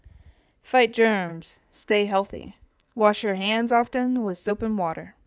Speech > Solo speech
PSA – Wash Your Hands
A health-focused PSA reminding everyone of the importance of hand hygiene. Script: "Fight germs, stay healthy. Wash your hands often with soap and water."
CleanHands, WashYourHands, PublicHealth, StayHealthy, HealthTips, PSA, GermFree